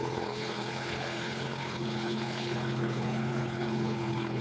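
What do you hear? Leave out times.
Cammed 383 small-block Chevy V8 in a mud truck, blipped up and down a few times.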